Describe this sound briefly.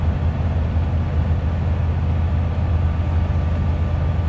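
Diesel engine and drivetrain of a Scania-chassis Wright Solar single-deck bus, heard from inside the saloon while under way: a steady low drone with a faint steady whine above it.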